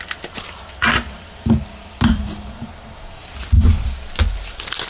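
A handful of soft taps and knocks as trading cards are handled and set down on a tabletop display stand, then the foil wrapper of the next card pack starts to crinkle near the end.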